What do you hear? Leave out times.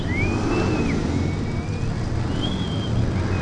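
Motorcycle engines running at idle, a steady low rumble that wavers a little.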